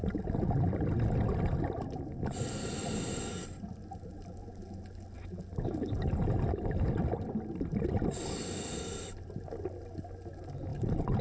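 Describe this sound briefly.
Scuba diver breathing through a regulator underwater.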